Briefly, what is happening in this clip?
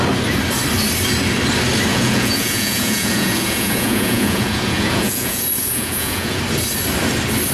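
Coal hopper cars of a long freight train rolling steadily past at close range. The steel wheels on the rails make a continuous rumble and clatter.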